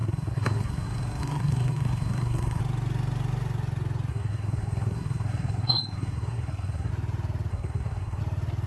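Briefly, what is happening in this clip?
A vehicle running steadily.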